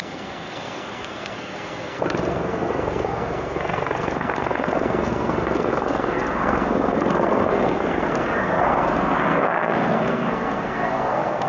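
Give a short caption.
Firefighting helicopter flying over.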